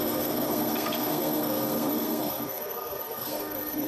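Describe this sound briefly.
Lathe running with a steady motor whine while its carbide tool turns down a nylon bar, the cut making a steady hiss.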